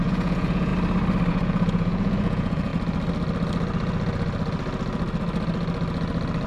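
Boat's outboard motor running steadily at trolling speed, an even low hum with a fast, regular pulse.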